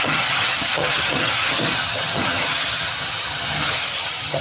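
Chicken pieces and chopped tomatoes sizzling in a pot as a spatula stirs them, with a few light scrapes and knocks of the spatula against the pot. The tomatoes are frying down until soft.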